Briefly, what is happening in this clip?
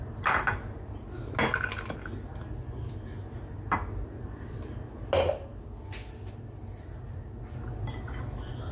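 Pomegranate seeds scooped by hand from a ceramic plate into a clear blender cup: a handful of short, sharp clinks and knocks of fingers and seeds against the plate and cup.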